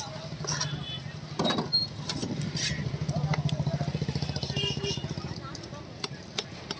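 An engine running close by, swelling to its loudest midway and fading out after about six seconds. Over it, sharp taps and scrapes of a long knife scaling a rainbow runner on a wooden chopping block.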